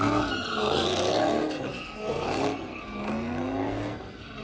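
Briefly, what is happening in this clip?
A car doing donuts.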